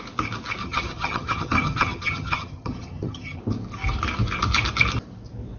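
A spatula stirring and scraping a thick mix of white glue and toothpaste around a glass bowl in quick, rapid strokes. There is a short pause about two and a half seconds in, and the stirring stops suddenly about five seconds in.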